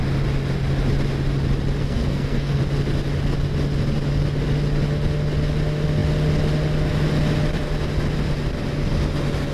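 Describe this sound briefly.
Motorcycle engine running steadily at cruising speed, with wind rushing over the microphone.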